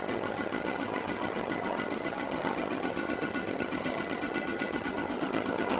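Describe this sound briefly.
A fast, even rattling from a felt-headed mallet worked against an experimental percussion instrument.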